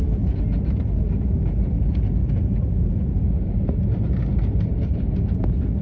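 Steady cabin noise of an airliner descending on final approach: jet engines and rushing air heard from inside the cabin, loud and heaviest in the low end.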